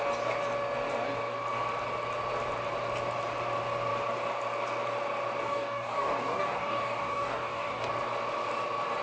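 Lifeboat davit winch running, hoisting a lifeboat: a steady mechanical drone with two held tones.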